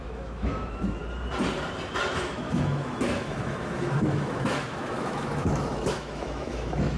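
Irregular sharp clacks and knocks, about two a second, over a low steady hum: the clatter of a busy warehouse with a concrete floor.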